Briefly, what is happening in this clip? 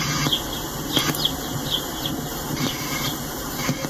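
Freight train of tank cars rolling past: a steady noise of steel wheels on rail, with scattered short high-pitched squeaks and clicks from the wheels and couplings.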